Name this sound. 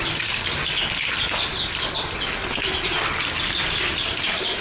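hose water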